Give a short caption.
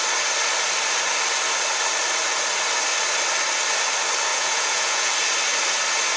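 Gas torch flame burning with a steady hiss, held on a case-hardened steel padlock shackle to heat it toward a red glow for annealing.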